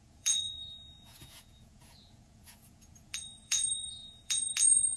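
Silver coin ping test: an American Silver Eagle tapped with another coin. One ping comes about half a second in and four more follow in quick succession near the end, each a high, clear ring that hangs on for up to a second and a half, the long ring expected of genuine silver.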